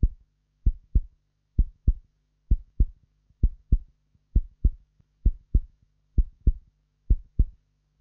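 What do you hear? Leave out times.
Heartbeat sound.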